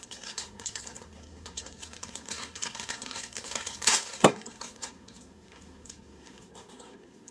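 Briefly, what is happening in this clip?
Clear plastic toy packaging crinkling and rustling as it is unwrapped by hand, in irregular bursts of crackle.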